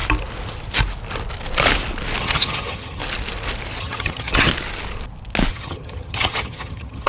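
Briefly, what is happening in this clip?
Dry twigs and small sticks being handled and laid into a fire lay on leaf litter and snow: irregular sharp snaps and clicks over a crackling rustle.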